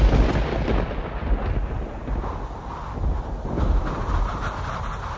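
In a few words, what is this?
rumble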